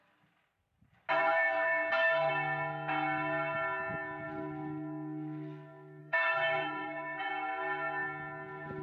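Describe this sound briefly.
A large bronze church bell (Marinelli, cast 1876, tuned to a sharp E, Mi3 crescente) being swung full circle by its motor. After a few faint clicks.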